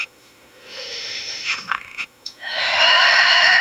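A woman breathing in time with a yoga rotation: a soft breath in about a second in, then, past halfway, a long, loud exhale through the open mouth as she leans forward.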